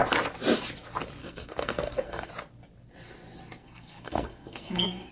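Paper rustling as the pages of a craft book are turned over by hand, in a few short bursts, busiest in the first second or so.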